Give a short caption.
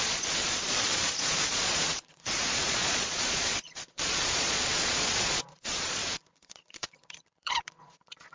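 Cordless drill running while spinning a motorcycle engine valve by its stem, a steady noisy whir.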